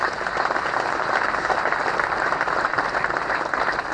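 Crowd applauding, a dense, even clatter of many hands clapping.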